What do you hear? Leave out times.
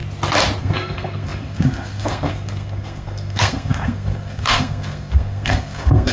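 Wooden cutting board being shifted and handled on a table: a few scattered sharp knocks and taps of wood against the tabletop, with a faint steady hum underneath.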